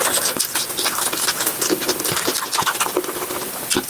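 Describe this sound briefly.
Wet squelches and quick clicks of a bare hand mixing rice with curry gravy on a metal plate, with mouth chewing and smacking, played at triple speed.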